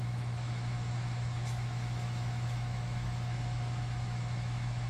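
A steady low hum with a constant hiss underneath, unchanging throughout.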